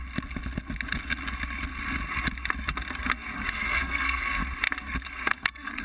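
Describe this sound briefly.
Mountain bike riding over a dirt forest trail: a steady rush and rumble on the bike-mounted action camera's microphone, with many small rattles and knocks from the bike and tyres over the bumpy ground.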